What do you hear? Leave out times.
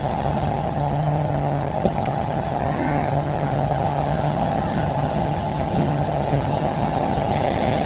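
Steady wind blowing, with a few faint short chirps now and then.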